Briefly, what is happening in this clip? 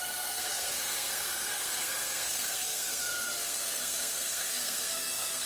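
Evolution Rage 2 dry-cut chop saw cutting through steel stock in one long continuous cut: the motor and blade run at full speed with a loud, steady grinding screech and a high whine whose pitch wavers slightly as the blade bites into the metal.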